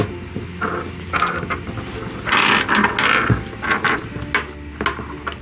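Small plastic teddy-bear counters being set down and shuffled on a wooden surface: scattered light clacks and taps, with a short burst of plastic pieces scraping and knocking together about halfway through.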